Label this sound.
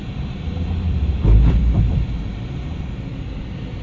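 car interior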